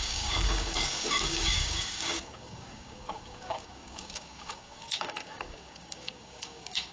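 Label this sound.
barbecue grill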